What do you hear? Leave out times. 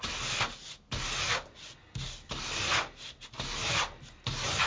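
Edge of a small notepad rubbed back and forth over a paper sheet glued to sticker paper, pressing out the air bubbles.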